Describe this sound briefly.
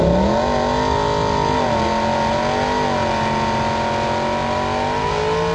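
Holden VT Commodore engine held at high revs through a rolling burnout.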